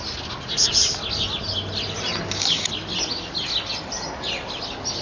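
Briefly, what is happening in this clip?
Small birds chirping in high, scattered bursts.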